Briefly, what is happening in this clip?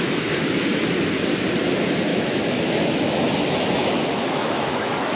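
Surf breaking and washing up a shingle beach in a steady rush, with wind buffeting the microphone.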